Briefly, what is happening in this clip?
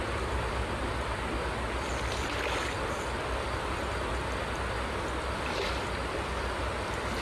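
River water flowing steadily.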